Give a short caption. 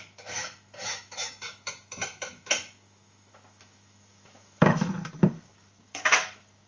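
Kitchen clatter of a metal saucepan and cooking utensils clinking and knocking.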